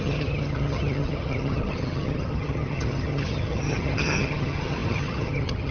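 Wind buffeting the microphone: a steady low rumble, with a brief higher sound about three and a half seconds in.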